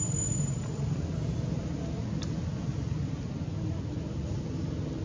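Steady low background rumble with no clear rhythm, and a single faint click about two seconds in.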